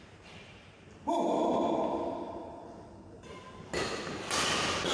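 A single loud thump with a fading ring a little over a second in. From about four seconds in, a badminton rally: racket strikes on the shuttlecock and shoe squeaks on the court floor, several sharp hits in quick succession.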